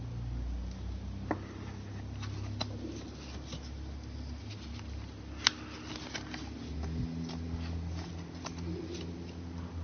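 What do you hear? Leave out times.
Trading cards handled by gloved hands: faint slides and scattered light clicks of glossy chrome cards.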